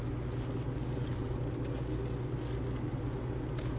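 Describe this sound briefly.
A steady low hum, with seven short sharp clicks scattered through it.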